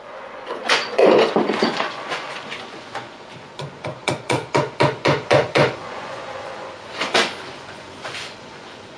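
Small hammer tapping on a knife's handle and pin fitting, held in a vise. A few louder knocks come about half a second in, then a quick even run of about nine light taps, about five a second, and two more single taps near the end.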